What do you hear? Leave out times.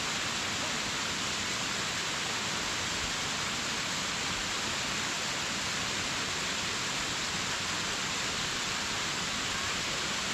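Small mountain waterfall cascading over rock close by: a steady, unbroken rush of falling water.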